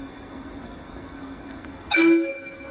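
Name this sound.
electric train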